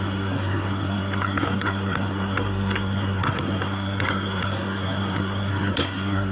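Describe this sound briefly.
Steady low machine hum with a faint high whine throughout. Over it, a clear plastic blister pack and sensor cassette crackle and click as they are handled.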